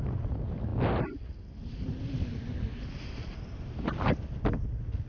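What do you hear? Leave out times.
Wind buffeting an action camera's microphone in flight under a tandem paraglider.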